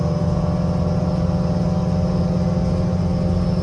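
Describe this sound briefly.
Inside the passenger cabin of a 2010 New Flyer DE40LFA diesel-electric hybrid bus (Cummins ISL diesel, Allison EP40 hybrid drive) at road speed: a steady, loud low drone of engine and road noise.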